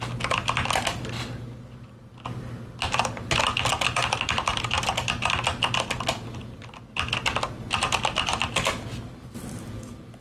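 Typing on a computer keyboard: quick runs of key clicks in three bursts with short pauses between them, as a web search is typed in.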